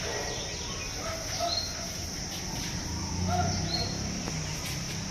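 Outdoor ambience: a steady high insect drone with a few short bird chirps scattered over it.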